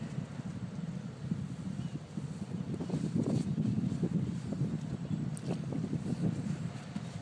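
Wind buffeting the microphone in a low, steady rumble that grows louder around the middle, with a few brief rustles and knocks from the person moving near the microphone.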